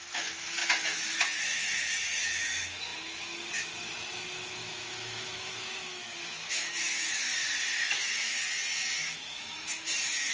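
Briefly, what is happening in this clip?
Angle grinder with a flap disc grinding the edge of a circular hole in a steel plate, in several loud passes against the metal.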